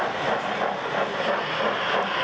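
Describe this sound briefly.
Gauge 1 model steam locomotive running slowly, with a steady hiss of steam and a fluttering chuff.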